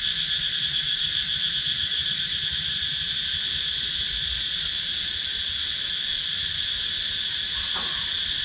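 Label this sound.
cicadas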